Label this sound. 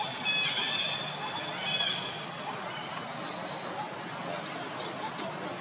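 animal calls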